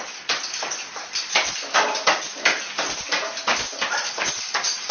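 Shoes stamping and scuffing on a tile floor during skanking dance steps: a quick, irregular run of sharp slaps and scrapes, with a few short squeaks in the middle.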